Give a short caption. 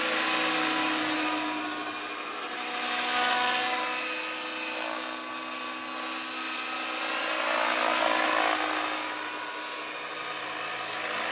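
T-Rex 600 radio-controlled helicopter with a Bell LongRanger scale body flying: a steady high whine of motor and rotor blades that swells and fades several times as it passes back and forth. Its pitch slides with each pass.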